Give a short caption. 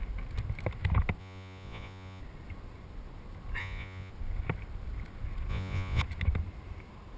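A rock climber's hands, shoes and gear scraping and knocking against granite during a lead climb.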